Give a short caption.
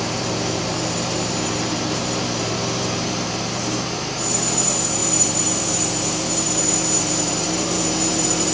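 Homemade bandsaw mill's engine running steadily under load as the blade cuts through a large spruce log.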